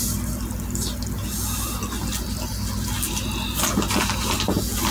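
Close-up mouth sounds of a person chewing a Subway sandwich: soft wet smacks and clicks, growing busier in the last second and a half, over a low steady hum.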